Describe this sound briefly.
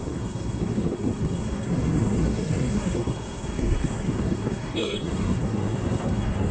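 Steady road traffic and vehicle engines running.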